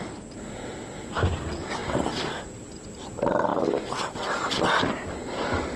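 A Boston terrier vocalizing in a series of about five short sounds, the loudest about halfway through.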